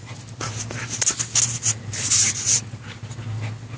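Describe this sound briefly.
A Rottweiler puppy and a larger black dog play-wrestling.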